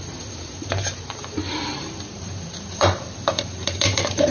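Light clinks and knocks of kitchen plates and a steel mixer-grinder jar being handled, a few sharp ones, the loudest about three seconds in, over a quiet steady hum.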